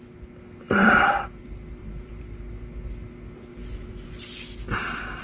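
A man breathes out audibly, like a sigh, about a second in, and a softer breathy noise follows near the end, over a faint steady hum.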